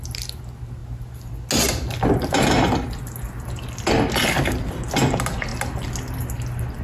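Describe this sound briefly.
Metal serving utensil clinking and scraping against a stainless steel skillet and a ceramic plate as saucy spaghetti is dished out, with soft wet sounds from the pasta. The knocks come irregularly.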